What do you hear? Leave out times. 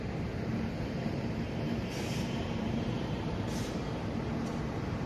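Intercity train with a DB class 101 electric locomotive moving out.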